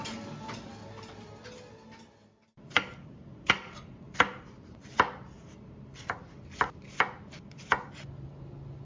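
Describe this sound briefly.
Folding walking treadmill running, with a steady motor whine and soft regular footfalls.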